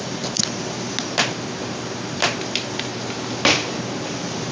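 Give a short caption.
About a dozen irregular sharp knocks and clicks over quiet room tone, some single and some in quick pairs.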